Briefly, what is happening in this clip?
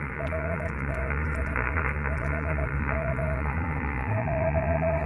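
Morse code (CW) keyed on a Vibroplex brass paddle, heard as the SGC SG-2020 transceiver's steady-pitched sidetone, with the receiver hiss muting under each character.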